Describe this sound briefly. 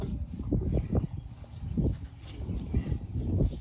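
Gusty wind buffeting the microphone in irregular low rumbles, with a paper bag crinkling as it is crumpled by hand.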